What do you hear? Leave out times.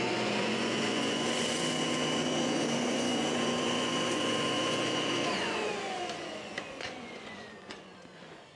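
Miele upright vacuum cleaner switched on.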